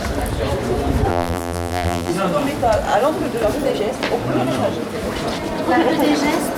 Église des Jacobins, Place des Jacobins, Toulouse, France - Fiddle player & inside église des Jacobins
I first walked past a man playing the fiddle in the street, then entered the hall of the church. This was recorded on the European Heritage day, so entrance to all museums was free.
Recorded with zoom H1, hi-pass filter used in Audacity to reduce wind noise.